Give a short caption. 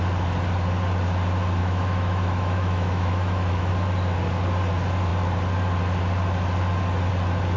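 Oliver 1550 tractor engine running steadily as the tractor drives across the field, heard from the driver's seat, with a steady whine above the engine note.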